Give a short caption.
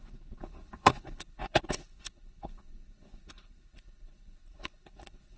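Handling noise from a small clear plastic project box: scattered clicks, taps and short scrapes of plastic as it is turned over and set down.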